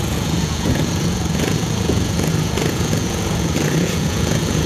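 Speedway motorcycles' single-cylinder engines running at a steady drone with small rises and falls.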